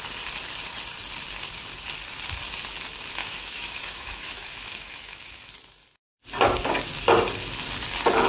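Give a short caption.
Cut okra (ladies' finger) sizzling in hot oil in a kadai while a spatula stirs it, scraping and knocking against the pan. A steady sizzle with scattered short scrapes.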